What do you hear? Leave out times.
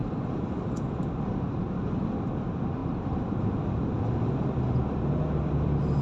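Steady road and engine noise of a car driving at speed, heard from inside the cabin.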